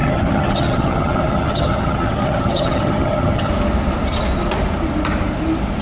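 City street ambience: a steady low rumble of distant traffic, with short high chirps about once a second.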